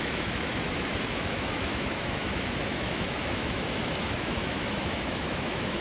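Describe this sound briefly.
Steady rushing road and wind noise inside a moving car's cabin, even throughout with no engine note or other events standing out.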